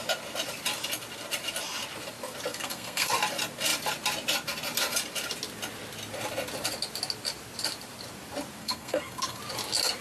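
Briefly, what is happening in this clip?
Light, irregular clicking and ticking as a thin diamond band saw blade is worked by hand over the wheel and guides of a Gryphon C-40 band saw, the blade and plastic parts knocking together.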